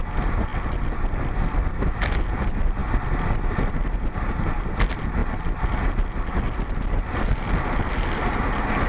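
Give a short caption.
Steady wind rushing over the microphone of a camera riding on a road bike, mixed with road noise.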